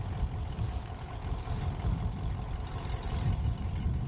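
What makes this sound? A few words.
car engine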